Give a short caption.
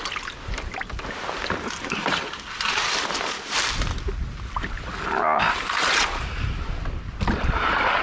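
Kayak being paddled through marsh water: irregular paddle strokes splashing and dripping.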